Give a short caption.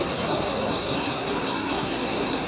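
Small songbirds singing faintly: a string of quick high chirps and short trills.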